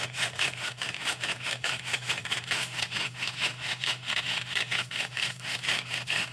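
Hand-twisted pepper mill grinding black peppercorns: a steady run of gritty clicks, several a second.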